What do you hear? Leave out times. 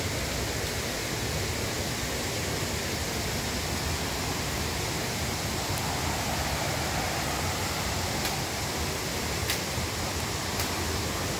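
A river swollen by heavy rain rushing steadily below, with a few sharp snaps of twigs and debris under footsteps scattered through.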